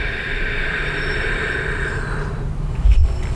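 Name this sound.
breathing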